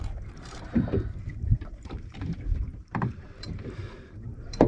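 Wind and water lapping around a drifting boat, with a few sharp knocks on the boat; the loudest knocks come near the end.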